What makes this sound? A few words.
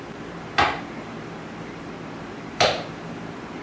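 plastisol injector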